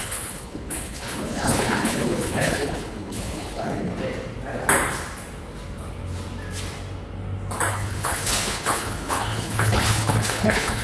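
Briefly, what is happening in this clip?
Table tennis ball being hit back and forth in rallies: sharp clicks of the plastic ball off the paddles and the table, with people talking between strokes.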